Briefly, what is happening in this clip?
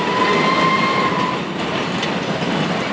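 Narrow-gauge steam train running past.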